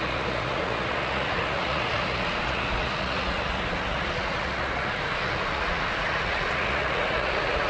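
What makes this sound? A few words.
jet airliner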